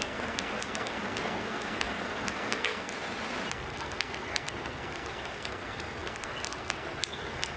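Wood fire of lumber offcuts and split logs crackling, with many small sharp pops scattered over a steady hiss.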